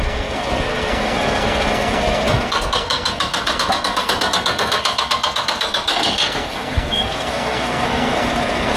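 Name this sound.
hydraulic breaker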